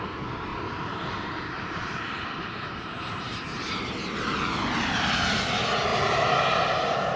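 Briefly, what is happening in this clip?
Turbine engines of radio-controlled model jets.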